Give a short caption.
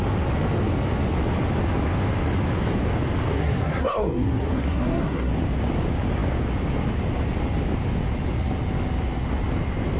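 Wind noise buffeting a helmet microphone over the running engine of a motorcycle at speed, loud and steady.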